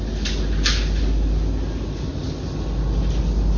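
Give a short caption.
Steel hoops of a rotisserie rolling over their floor rollers as a VW split-window bus body shell is turned by hand: a steady low rumble.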